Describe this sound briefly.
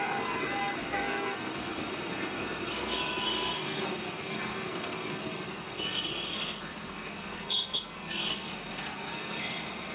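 Steady engine and road noise inside a city bus's cab as it drives through traffic, with short vehicle horns sounding several times.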